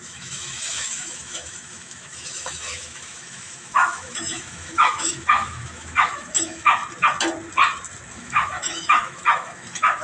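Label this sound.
dog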